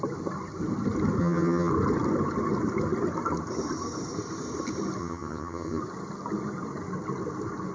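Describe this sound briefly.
Scuba breathing heard underwater.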